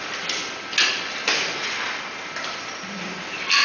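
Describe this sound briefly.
Scattered sharp clicks and knocks at uneven intervals, a dozen or more, a few of them louder than the rest.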